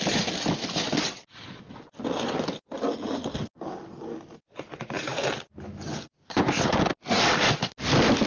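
Protective paper and masking tape being peeled and torn off a painted plastic toy scooter body: a string of short, loud crinkling and ripping bursts, each cut off abruptly.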